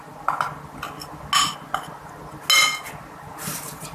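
Sugar going into a glass mixing bowl of beaten butter, with a few sharp ringing clinks of glass and utensil against the bowl about a second apart, the loudest near the end. A brief soft scrape follows.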